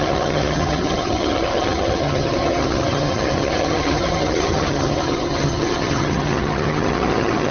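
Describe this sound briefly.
Benchtop band saw running steadily while its blade cuts through a small turned wooden chess piece, parting it from the waste.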